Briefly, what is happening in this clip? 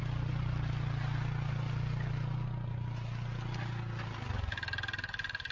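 Polaris Ranger UTV engine running under load as it pulls a box blade with its ripper spikes lowered, the spikes and blade scraping through soil, sticks and roots with scattered clatter.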